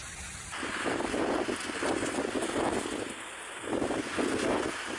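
Storm wind gusting hard through heavy rain and hail, buffeting the phone's microphone in repeated surges. It grows suddenly louder a little under a second in.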